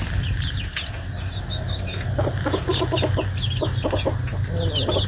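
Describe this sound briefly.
Chickens clucking in short, repeated notes.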